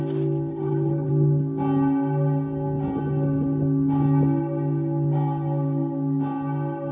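Large church-tower bells of a tower clock, struck by electromagnetic hammers: a strike roughly every second, each ringing on so that the deep tones of the two bells overlap in a continuous hum.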